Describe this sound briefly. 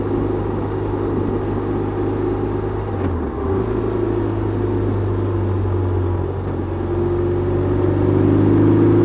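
2008 BMW R1200RT's air/oil-cooled boxer twin engine under way, pulling up through the gears.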